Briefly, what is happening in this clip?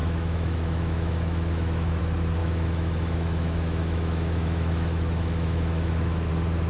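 Cessna 172M's four-cylinder Lycoming O-320 engine and propeller droning steadily in cruise, heard from inside the cockpit as an unchanging low hum.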